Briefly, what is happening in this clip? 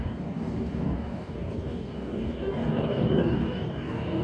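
Jet noise of an Ilyushin Il-78 tanker's four turbofan engines as it flies overhead.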